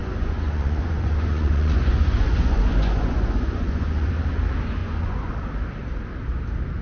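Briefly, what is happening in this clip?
Busy city street traffic.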